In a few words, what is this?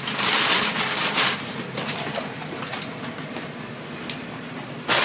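plastic bag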